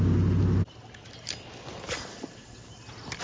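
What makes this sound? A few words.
engine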